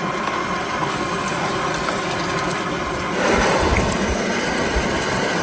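Camp stove burner running at full flame, a steady hiss that swells about three seconds in.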